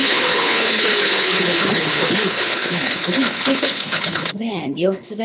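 Electric kitchen mixer grinder with its jar lid held down, the motor winding down after running, its pitch falling steadily over about three seconds. The grinding noise cuts off suddenly about four seconds in, and a voice follows.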